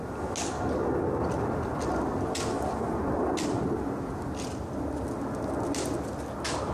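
Sharp clicks at uneven intervals, a second or so apart, over a steady low outdoor rumble.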